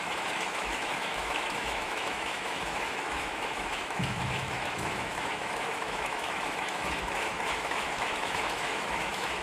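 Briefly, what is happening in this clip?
Audience applauding: many hands clapping in a steady, sustained ovation.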